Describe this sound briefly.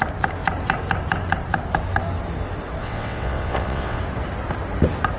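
Kitchen knife chopping yellow carrots into strips on a wooden cutting board.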